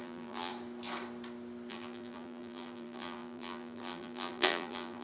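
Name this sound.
handlebar controls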